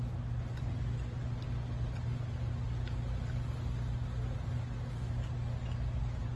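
Steady low hum of a running motor, unchanging throughout, with a few faint small ticks over it.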